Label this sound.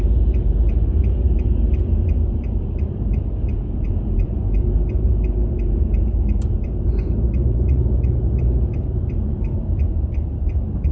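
car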